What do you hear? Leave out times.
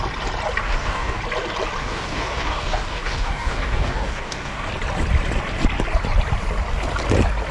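River water flowing and gurgling: a steady rushing noise with a low rumble and scattered small clicks and knocks.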